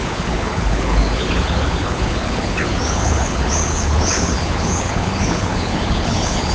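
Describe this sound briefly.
Small birds singing outdoors.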